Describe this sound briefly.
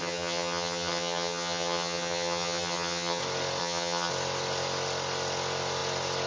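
Colt Atlantic 240/50 piston air compressor running steadily with a hum, under the continuous hiss of an air spray gun spraying primer.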